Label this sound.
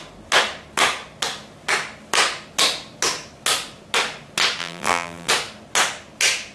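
face slapping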